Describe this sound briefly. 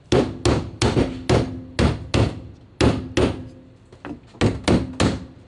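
Hammer striking a wooden block held against a castle joint of a wooden table frame, knocking the joint together. A few light knocks come first.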